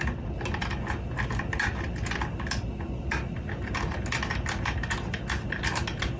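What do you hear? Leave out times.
Light, rapid, irregular clicking and ticking of a precision screwdriver turning small fan screws into a 3D-printed plastic cooler shroud.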